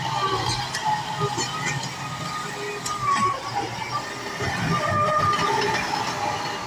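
Kubota M9540 tractor's diesel engine running under load as it pushes and levels loose dirt with its front blade, with a sharp knock about three and a half seconds in.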